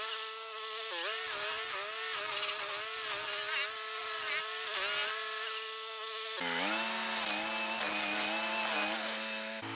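Toro STX-38 stump grinder running hard as its cutting wheel grinds into a stump, with a rasping of wood being chewed up and chips thrown. The engine pitch sags sharply as the wheel bites in, about one and a half seconds in and again about six and a half seconds in: the engine labouring under the cut.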